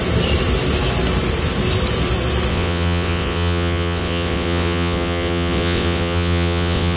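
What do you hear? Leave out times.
Steady background noise, a low hum under an even hiss.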